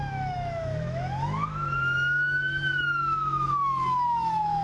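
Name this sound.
siren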